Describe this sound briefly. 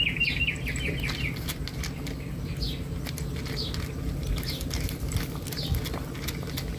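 A puppy lapping and licking milk and ice from a plastic bowl, with scattered wet clicks and small ticks.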